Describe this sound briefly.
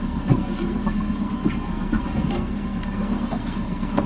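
Outboard motor running steadily at trolling speed.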